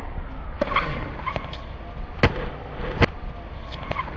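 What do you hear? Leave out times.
Tennis balls being struck by rackets and bouncing on a hard court during play.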